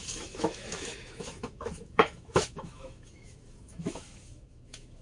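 Scattered light knocks and clicks of furniture and boxes being handled and shifted, the loudest about two seconds in.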